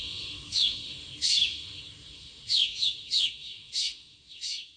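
Bird chirps, short and sharp, about one or two a second, over a low rumble of background ambience, growing fainter and sparser toward the end.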